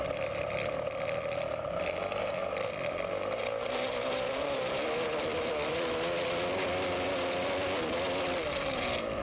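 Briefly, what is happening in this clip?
Honda CRF450 single-cylinder four-stroke flat-track racing motorcycle engine running hard at speed, heard from the rider's helmet camera with rushing noise.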